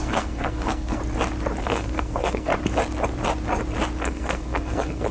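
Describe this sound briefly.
Close-miked chewing of a batter-fried, syrup-soaked rasgulla, mouth closed.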